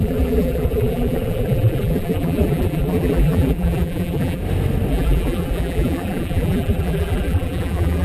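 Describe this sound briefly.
BMW F650GS motorcycle engine running under way on a mountain climb.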